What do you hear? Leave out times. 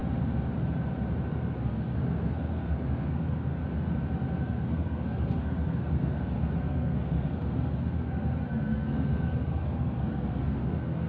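Twin Scania DI13 marine diesel engines of a harbour ferry running steadily at cruising speed, heard inside the passenger cabin as a loud, even low drone with a faint steady whine above it.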